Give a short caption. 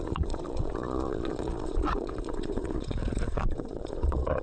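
Underwater noise picked up by a submerged camera.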